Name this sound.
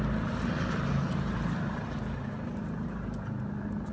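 engine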